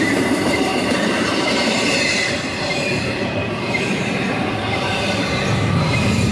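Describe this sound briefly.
Freight train well cars rolling past: a steady rumble and clatter of steel wheels on the rails.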